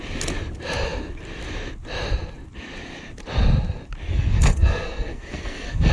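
A rider breathing hard and fast, one heavy breath about every second, out of breath from pushing a mountain bike on foot. Low rumbling on the microphone comes in from about three and a half seconds in.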